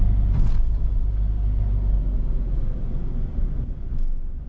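Steady low rumble of a Daihatsu Atrai kei van driving slowly, heard from inside the cabin.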